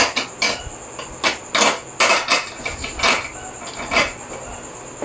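A series of irregular short clicks and scrapes as the bag section of a freestanding punching bag is twisted onto its threaded post.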